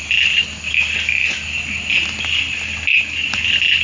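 Male Amboli bush frog (Pseudophilautus amboli) calling with its vocal sac puffed out: a run of short, high-pitched notes at uneven intervals, the loudest about three seconds in. A steady high chorus of other callers runs behind it.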